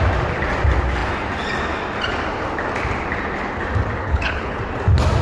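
Badminton rally in a large hall: two sharp racket strikes on the shuttlecock about a second apart near the end, with short shoe squeaks and footfalls on the court earlier, over steady hall noise.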